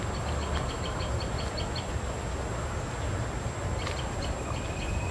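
Wild birds calling in woodland: a run of about a dozen short high notes, then a brief trill near the end, over a steady low rumble.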